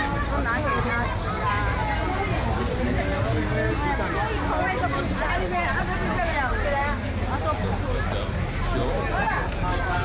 八里渡船頭, Bali Dist., New Taipei City - Holiday
Holiday at the seaside park, Various shops sound, Sound consoles
Binaural recordings, Sony PCM D50 +Soundman OKM II